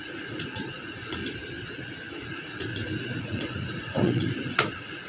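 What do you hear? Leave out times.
Computer mouse clicking irregularly, about twenty single and double clicks while points are picked on screen, over a faint steady hum.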